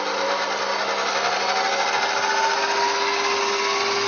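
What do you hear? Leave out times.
Electric stand mixer with a wire whisk switched on and whipping liquid cream in a steel bowl. Its motor whine rises steadily in pitch as it speeds up, over a steady whirring rush.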